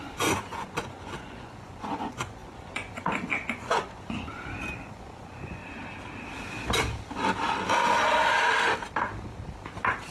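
Thin glass panes being handled and fitted together on a table: scattered light clicks and taps, a sharper click about seven seconds in, then a rubbing scrape lasting about a second near the end.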